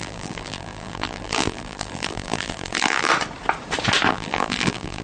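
A packaged tomato soup pouch being handled and opened: crinkling and rustling of the packaging with sharp little clicks, in a few louder bursts about one and a half, two and a half and three and a half seconds in.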